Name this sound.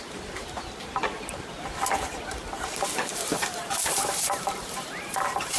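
rooster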